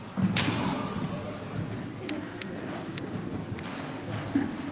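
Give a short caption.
Hoofbeats of a show jumper cantering on the sand footing of an indoor arena, a run of soft, irregular thuds.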